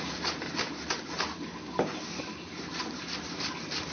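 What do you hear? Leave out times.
Chef's knife slicing a grilled onion on a plastic chopping board.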